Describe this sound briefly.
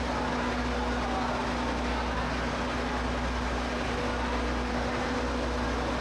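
Heavy diesel engine running steadily, a constant low rumble with a steady hum, as the crane hook is moved. Faint voices in the background.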